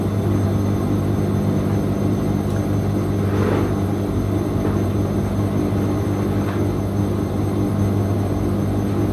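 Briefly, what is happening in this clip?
Bosch front-loading washing machine running on a 40 °C cotton wash, a steady hum with a thin high whine and a few faint clicks.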